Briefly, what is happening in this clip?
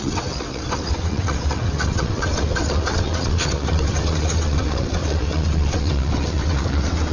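Miniature scale steam engines driving past close by, a scale steam wagon in front: a low running rumble that grows louder as the wagon draws near.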